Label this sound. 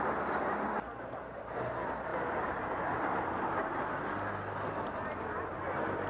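crowd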